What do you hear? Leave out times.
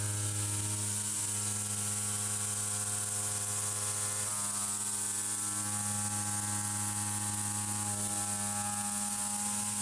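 Kennametal tangential shoulder mill roughing 4140 steel in a CNC machining centre: a steady humming cutting tone with several overtones over a constant high hiss.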